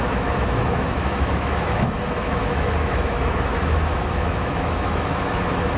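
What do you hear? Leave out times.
Steady street traffic noise at a trolleybus stop.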